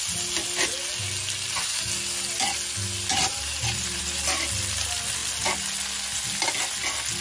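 Halved tomatoes sizzling in olive oil in a cast-iron skillet, with sharp clicks and scrapes of metal tongs turning them against the pan.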